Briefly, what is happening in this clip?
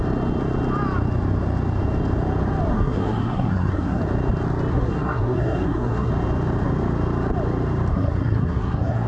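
A pack of motorcycle engines running steadily close behind a racing bullock cart.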